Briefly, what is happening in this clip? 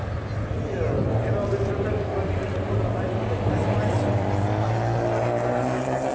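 Several Renault Clio rallycross race cars lapping the circuit, their engines running hard, with pitch rising and falling as they accelerate and lift.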